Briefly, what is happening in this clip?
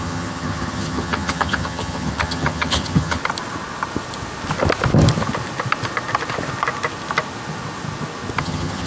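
Kitten playing with a string toy: scattered light clicks and scratches of its paws and claws.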